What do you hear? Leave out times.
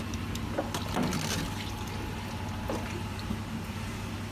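Clunks, knocks and scrapes as a plastic pipe with its push-fit fittings is unhooked and lifted off a pressure-test rig.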